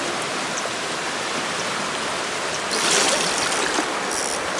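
Shallow gravel stream running steadily, with louder water splashing from about three seconds in as a hooked fish is brought close.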